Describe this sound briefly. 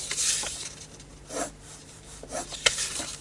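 Graphite pencil drawing lines on paper: a series of short, irregular scratchy strokes.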